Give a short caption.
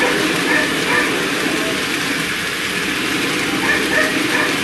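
N-scale model train running along the layout track.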